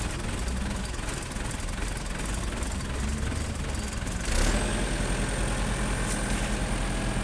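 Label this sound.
backhoe engine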